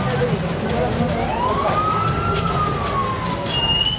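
A siren wailing: one slow rise in pitch over about a second, then a long, slow fall, over a low throbbing background. A short high chirp comes near the end.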